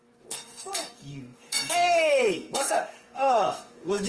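A spoon clinking and scraping in a bowl of chili as a taste is taken, along with several short pitched sounds that rise and fall, like murmured vocal noises.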